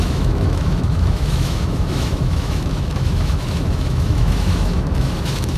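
Steady low rumble of a car driving on a wet road, heard from inside the cabin, with heavy rain hitting the roof and windshield.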